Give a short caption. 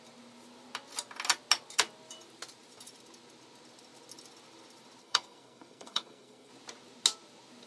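Irregular metallic clinks and knocks of bolts and hand tools as a new aluminium control arm is fitted into a BMW E46's front suspension, with short quick clusters of clicks among single taps.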